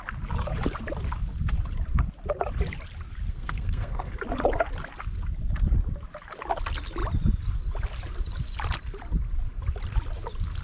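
Canoe on a moving river: irregular splashes of paddle strokes and water against the hull, over a gusty rumble of wind buffeting the microphone.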